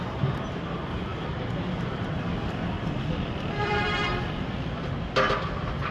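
Steady street traffic noise, with a vehicle horn held for just under a second around the middle. A louder burst of noise starts near the end.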